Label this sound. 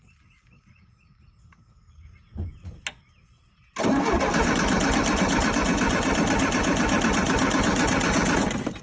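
car engine cranking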